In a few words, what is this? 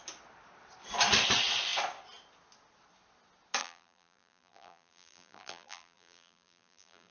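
motorcycle kickstart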